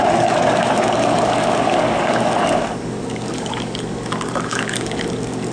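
Just-boiled water in an electric hot pot hissing steadily, stopping about two and a half seconds in. Then hot water is poured from the pot into a ceramic mug.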